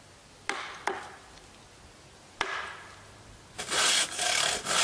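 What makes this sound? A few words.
hand saw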